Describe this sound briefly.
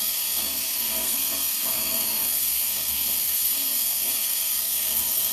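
Oxy-fuel welding torch burning with a steady hiss as it tack-welds a drill chuck onto a motor shaft.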